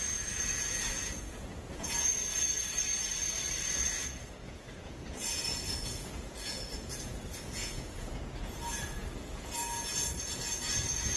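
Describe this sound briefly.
CrossCountry High Speed Train coaches rolling slowly through the station curves with wheel flange squeal. High-pitched squeals come and go over a low rumble of wheels on rail.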